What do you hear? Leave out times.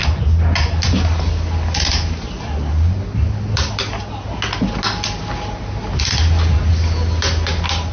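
Irregular sharp clicks and light knocks of a socket wrench and plastic ignition-coil parts as the coils are refitted over freshly fitted spark plugs. A low hum comes and goes.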